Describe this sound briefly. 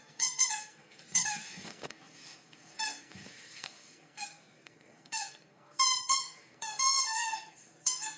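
Squeaky toy football being bitten and chewed by a West Highland white terrier: short, high, shrill squeaks in quick runs of two to five, over and over with brief pauses.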